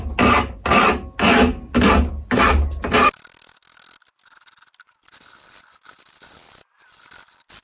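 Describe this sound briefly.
Hand file rasping across the edges of a small cast-iron model steam engine flywheel.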